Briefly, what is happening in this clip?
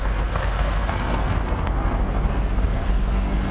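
Steady car engine and road noise with a deep, constant low rumble.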